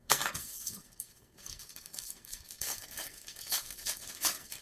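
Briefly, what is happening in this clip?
Foil pack of Upper Deck SP Game Used hockey cards being torn open and crinkled by hand.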